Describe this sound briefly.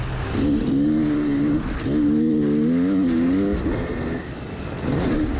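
Yamaha YZ250 single-cylinder two-stroke dirt bike engine being ridden hard, its pitch climbing as the throttle opens and dropping back as the rider shifts or rolls off, over and over.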